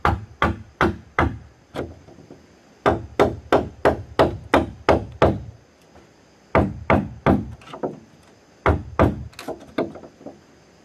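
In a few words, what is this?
wood chopping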